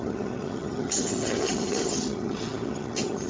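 Crackly, squishy sounds of eating frozen honey straight from the bottle, in a burst about a second in and two short ones near the end, over a faint steady hum.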